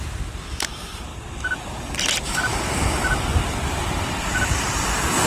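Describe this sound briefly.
Ocean surf breaking and washing up a sandy beach, swelling and easing, with wind rumbling on the microphone.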